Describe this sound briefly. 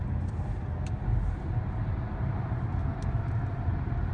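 Steady low rumble of road and engine noise inside a car driving at highway speed, with a faint steady whine above it.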